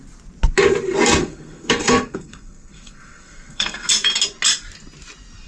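Metal cooking pots, lids and kettles clanking on a wood-fired hearth as a lid is set on a pot. The clanks come in three clusters, with brief metallic ringing.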